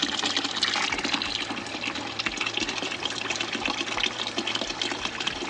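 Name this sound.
liquid pouring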